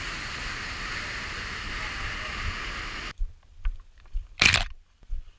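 Whitewater rapids of a rain-swollen river rushing steadily. About three seconds in this cuts off abruptly. What follows is quieter, with a few faint knocks and one short swish, as of footsteps and ferns brushing past on a bush track.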